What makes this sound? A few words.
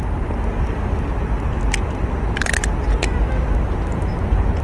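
cat eating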